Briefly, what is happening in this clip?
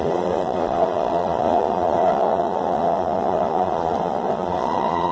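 LA Metro Red Line subway train running at speed through a tunnel, heard from inside the car: steady loud running noise.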